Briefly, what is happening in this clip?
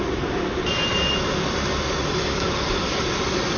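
Batter-coated cauliflower pieces deep-frying in a large iron kadai of boiling oil: a steady sizzling and bubbling.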